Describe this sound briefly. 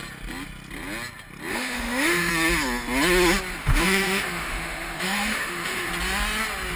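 Dirt bike engine heard from the rider's helmet.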